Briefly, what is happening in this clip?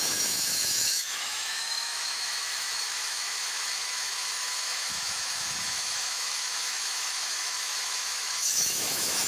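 Circular saw mounted upside down under a table as a makeshift table saw, running loud with its blade cutting laminated particleboard.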